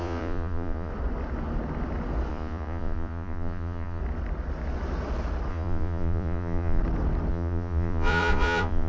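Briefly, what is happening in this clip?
Steady road and engine rumble inside a car cruising on a highway.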